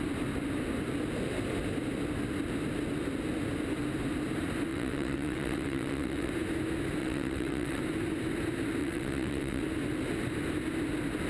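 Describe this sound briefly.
Cessna 152's four-cylinder Lycoming engine and propeller running steadily in cruise flight, heard through a camera mounted outside under the wing, with a constant drone and airflow rushing past the microphone.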